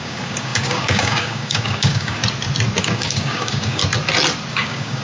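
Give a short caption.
Typing on a computer keyboard.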